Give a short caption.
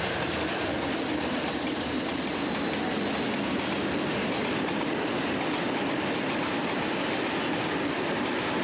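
Two SNCF BB 66000 diesel-electric locomotives in multiple haul a heavy train of tank wagons, growing steadily louder as it approaches.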